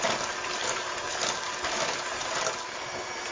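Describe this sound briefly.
Electric stand mixer running steadily at medium speed, its flat beater churning thick muffin batter in a stainless steel bowl.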